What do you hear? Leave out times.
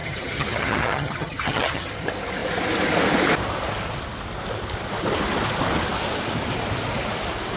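Waves washing onto a sandy beach, with wind noise on the microphone.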